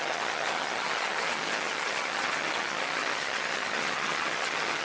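Large arena audience applauding steadily, a dense even spatter of clapping, in acknowledgement of a scored point.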